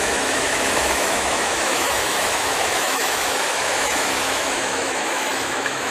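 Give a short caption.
Water pouring down a wall fountain into a canal.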